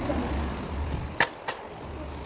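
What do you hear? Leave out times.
Wet magnet-fishing rope being hauled in hand over hand from a canal, over a steady low rumble.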